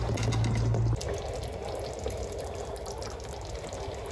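Goulash sauce simmering in a frying pan, soft bubbling with small pops. For about the first second a wooden spatula stirs through the sauce, louder, stopping abruptly.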